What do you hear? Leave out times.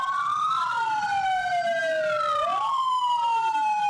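Several police sirens wailing together, rising and falling out of step with one another, loud and continuous. They are sounded to mark the moment of the independence proclamation.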